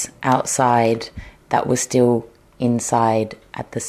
Chickens, hedgehogs, foxes, trees, Leeds
Leeds, UK, 8 March 2011, 14:41